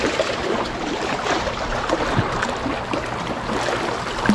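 Small lake waves lapping and splashing irregularly against a rocky shoreline.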